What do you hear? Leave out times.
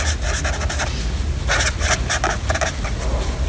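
Felt-tip pen scratching on paper in short, irregular strokes as words are written. It is faint, with a steady low hum underneath.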